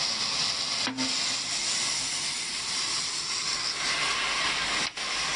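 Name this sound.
bandsaw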